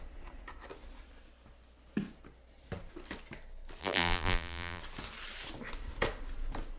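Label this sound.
card box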